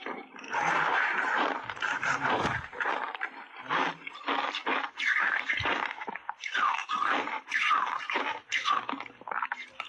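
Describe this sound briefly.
Close-miked crunching and chewing of big mouthfuls of refrozen shaved ice, bite after bite.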